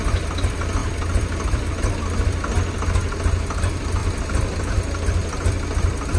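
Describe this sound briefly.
Swaraj 834 XM tractor's three-cylinder diesel engine idling steadily up close, with a regular low throb.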